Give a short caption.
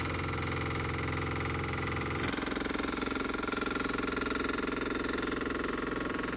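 Husqvarna walk-behind vibratory double-drum road roller running, its small engine clattering steadily.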